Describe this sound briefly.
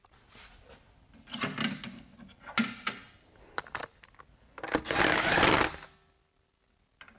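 Wheel bolts being fitted to a front wheel: scattered metal clicks and clanks as the bolts are handled and threaded in.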